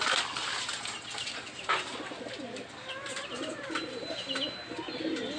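Pigeons cooing: low, wavering calls that overlap and keep coming from about two seconds in. A sharp knock comes just before them.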